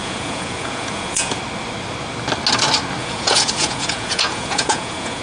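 Tape measure being handled against a wooden board: one sharp click about a second in, then several short clusters of small clicks and rattles over the next few seconds.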